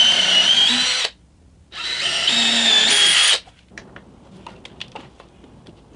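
Cordless drill boring a pilot hole into a thick 2x12 wooden plank. It runs in two bursts of about a second and a half, with a whine that steps up in pitch partway through each. After them come light clicks and taps as a screw is set into the hole.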